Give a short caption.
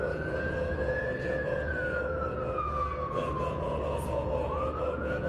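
Wailing emergency-vehicle siren cycling slowly.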